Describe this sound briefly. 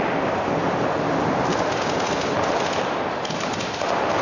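Many paintball markers firing in rapid strings, the shots blurring into a near-continuous rattle that echoes in a large indoor hall, with voices shouting now and then.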